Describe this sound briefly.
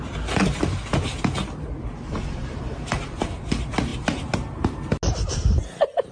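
People laughing in bursts, with scattered clicks and knocks between the laughs.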